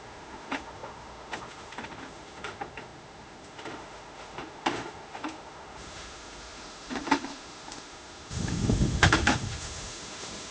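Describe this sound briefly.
Green bamboo poles knocking and sliding against each other as they are laid side by side on a bamboo platform frame.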